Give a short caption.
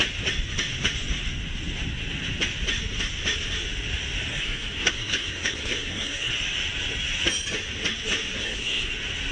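Loaded coal hopper cars of a freight train rolling steadily past. A constant clatter of wheel clicks over the rail joints rides on a high, hissy rumble of wheels on rail.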